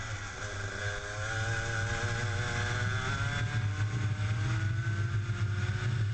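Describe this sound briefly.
Onboard sound of a two-stroke racing kart engine at full race pace. Its pitch climbs as the kart accelerates out of each corner, holds high on the straights, and drops sharply when the driver lifts for the next corner, several times over, above a steady low rumble.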